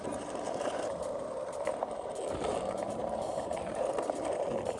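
Skateboard wheels rolling steadily over rough pavement, with a few small clicks from cracks or grit.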